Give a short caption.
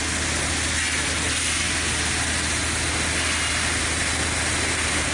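CNC machining centre and robot-arm loading cell running: a steady machine hiss over a low hum.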